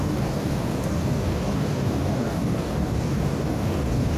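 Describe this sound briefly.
A big, high-running river rushing: a steady roar of water that does not let up.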